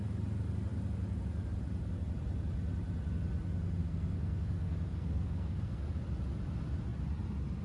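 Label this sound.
airplane engine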